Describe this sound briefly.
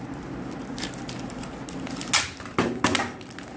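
Paper soap wrappers crinkling and tearing as bars of Lux soap are unwrapped by hand, with scattered sharp crackles. Now and then a louder knock as a bar or wrapper is set down on a steel plate.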